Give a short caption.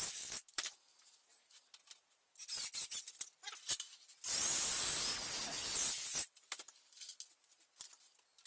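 Handheld electric drill run in repeated bursts, drilling and screwing through pre-drilled holes to join the melamine chipboard panels of a cabinet box.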